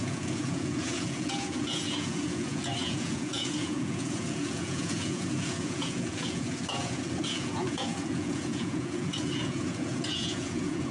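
Fried rice stir-fried in a wok: a metal spatula scrapes, tosses and knocks against the wok over a steady low rush of frying. Sharp ringing clinks come every second or so, the loudest about halfway through and near the end.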